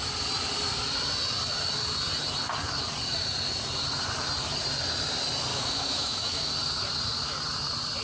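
A small quadcopter drone's motors whirring, their pitch rising and falling as it manoeuvres, over a steady high chorus of crickets. A single sharp click comes about three seconds in.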